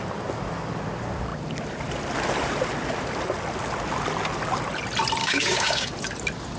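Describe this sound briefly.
Hands scooping shallow seawater and splashing it over a face.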